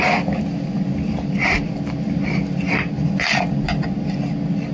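Spoon stirring chopped salad of chicken, egg and corn in a plastic bowl: a few short, faint scrapes and clicks, the loudest about three and a half seconds in.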